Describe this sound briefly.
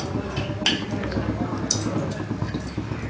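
A steel spoon clinking against metal cooking pots as oil is scooped from a kadai into a pot.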